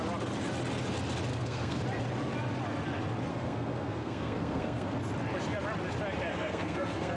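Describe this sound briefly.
Several modified dirt-track race cars' V8 engines running together in a steady drone as the field circles the oval at an even pace, with no hard revving.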